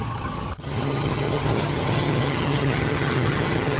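Diesel engine of a Kubota DC-series rice combine harvester running steadily with a low hum. It breaks off for an instant about a second in, then comes back a little louder and holds.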